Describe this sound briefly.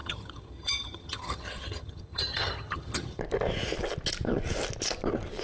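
Close-miked mouth sounds of eating beef bone marrow straight from the cooked bone: chewing and sucking, with many short wet clicks and smacks.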